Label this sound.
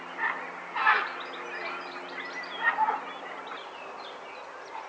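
birds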